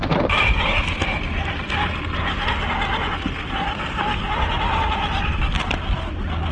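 Radio-controlled rock crawler's electric motor and drivetrain whining steadily as it crawls over rock, the pitch wavering slightly, with a few sharp clicks of contact.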